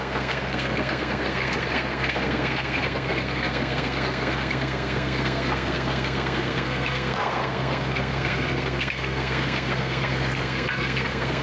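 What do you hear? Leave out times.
RK 55 compact tractor's diesel engine running steadily while the land plane behind it scrapes and rattles over the gravel driveway, with a few sharp clanks along the way.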